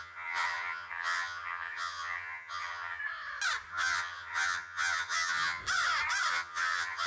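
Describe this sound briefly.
Crows cawing continuously.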